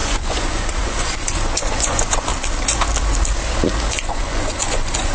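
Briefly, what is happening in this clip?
Close-miked chewing and mouth sounds from eating soft steamed buns, with many short wet clicks. Under them runs a steady, loud low rumble.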